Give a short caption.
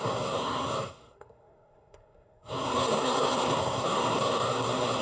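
Panasonic radio-cassette player's speaker hissing with untuned radio static over a low steady hum.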